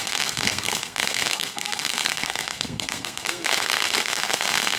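Two ground fountain fireworks spraying sparks, with a rapid crackling over a steady hiss; the crackle thins into a more even hiss about three and a half seconds in.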